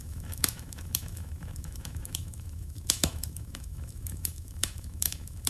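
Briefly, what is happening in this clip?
Glowing wood embers crackling with irregular sharp pops over a low rumble.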